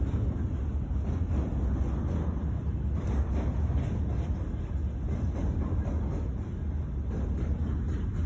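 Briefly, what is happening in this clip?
Freight train of open gondola wagons rolling past: a steady, loud rumble of steel wheels on the rails.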